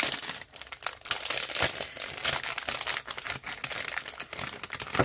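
Clear plastic packaging bag crinkling and crackling irregularly as it is handled and opened and the items inside are slid out.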